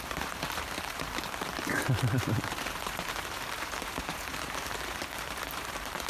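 Rain falling on a tarp overhead: an even hiss with frequent sharp taps of single drops. About one and a half seconds in, a brief low voice-like sound.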